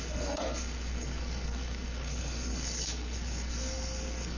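Steady low hum in the room, with two brief clicks and faint rubbing as a duct-tape-wrapped foam backer rod is rolled flat on a wooden tabletop.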